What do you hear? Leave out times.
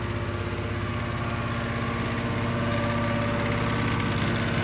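Electric motor and hydraulic pump of a scrap metal baler running steadily, a loud hum with several steady tones.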